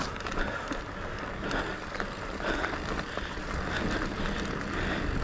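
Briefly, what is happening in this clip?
Cross-country mountain bike ridden over a rough dirt trail: steady tyre noise with scattered clicks and rattles from the chain and bike.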